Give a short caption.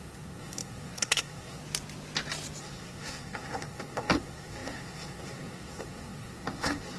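Test leads with alligator clips and banana plugs being handled and pushed into a bench power supply's output terminals.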